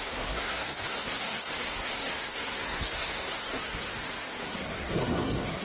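Heavy rain pouring steadily, with a few sharp drop hits. A low rumble of thunder swells about five seconds in.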